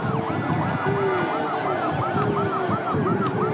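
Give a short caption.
Siren on a fast yelp.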